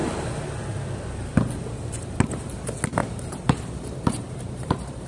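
A basketball being dribbled on a concrete court: about eight separate bounces, irregularly spaced half a second to a second apart, starting about one and a half seconds in.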